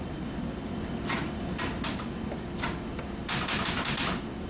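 Typewriter keys being struck: a few single keystrokes, then a quick run of about eight keystrokes near the end.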